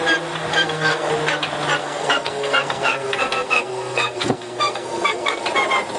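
Starter cranking the Stinson L-1's Lycoming R-680 nine-cylinder radial engine, the propeller turning slowly without the engine catching. A whine falls slowly in pitch under rapid mechanical ticking, with a single sharp knock about four and a half seconds in.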